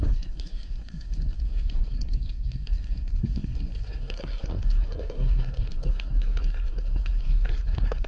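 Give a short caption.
Underwater camera audio: a muffled, steady wash of water noise.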